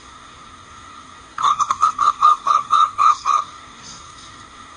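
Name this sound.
zebra dove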